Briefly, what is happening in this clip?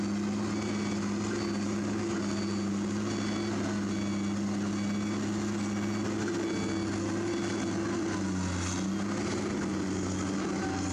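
Komatsu PC200 hydraulic excavator's diesel engine running steadily as the machine digs out logs and mud.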